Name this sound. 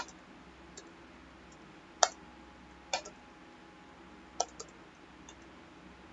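computer mouse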